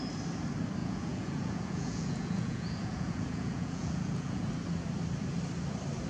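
Steady outdoor background noise with a low hum, and a few faint, short, high-pitched chirps.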